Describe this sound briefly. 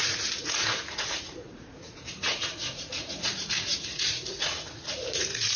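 Dry, papery skin of a red onion crinkling and tearing as it is peeled off with a knife, in a run of short, irregular rustles.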